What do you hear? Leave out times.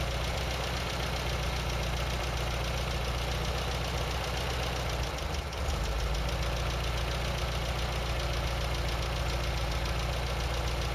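MGB four-cylinder engine on twin SU carburettors idling steadily while the carburettor mixture is adjusted. The idle note shifts slightly a few times as the mixture is changed.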